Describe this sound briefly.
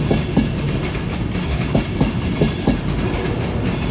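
Virgin Class 390 Pendolino electric train pulling away.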